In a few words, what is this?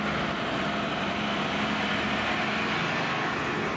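fire truck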